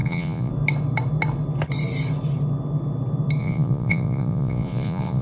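Metal utensil stirring a wet cauliflower-crust mixture in a ceramic bowl, clinking and scraping against the bowl in irregular taps. A steady low hum runs underneath.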